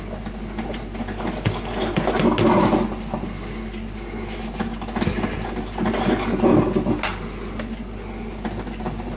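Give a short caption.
Light tapping, clicking and rustling from hands handling a foil bag of ground coffee and a plastic tub of coffee grounds.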